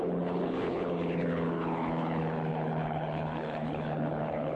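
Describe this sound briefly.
A low-flying biplane's propeller engine passes overhead.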